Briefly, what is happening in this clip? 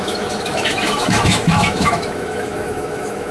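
Toilet flushing.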